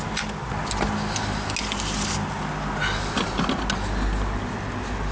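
A few sharp clicks of handling over a steady low hum of a running vehicle engine.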